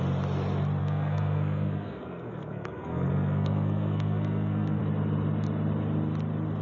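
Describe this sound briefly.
Honda Vario 125 scooter's single-cylinder engine running under throttle while riding.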